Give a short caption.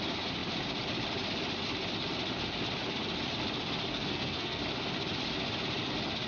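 Eicher 557 tractor engine running under load, driving a tractor-mounted combine harvester whose unloading auger pours threshed grain into a trailer: one continuous, even mechanical din.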